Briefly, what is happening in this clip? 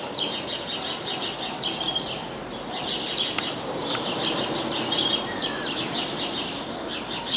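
Many small birds chirping together in a dense, continuous chorus of short, high chirps, with an occasional lower slurred note.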